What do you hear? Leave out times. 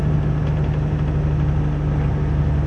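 Semi-truck engine droning steadily inside the cab while driving, over road noise, its pitch shifting a few times as engine speed changes.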